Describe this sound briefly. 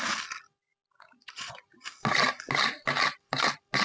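A spoon scraping and clacking in a large plastic bowl of gelatin, with chewing.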